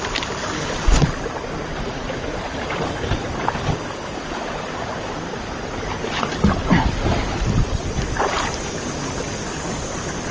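Water sloshing and splashing as someone wades knee-deep up a shallow river over slippery stones, with the river's steady rush underneath. A few louder splashes stand out about a second in and again around six to seven and a half seconds in.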